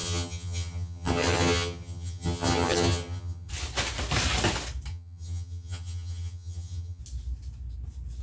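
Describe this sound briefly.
Knocks, bumps and rustling of stored items being shifted and set down, a plastic storage tote among them.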